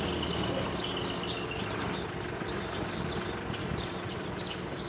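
Decorated truck's diesel engine running, louder in the first half-second and then settling into a lower steady rumble. Faint short high ticks are scattered over it.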